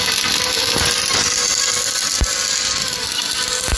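Stick (shielded metal arc) welding on steel: the electrode's arc crackling and sizzling steadily over a steady hum, with a few sharper pops.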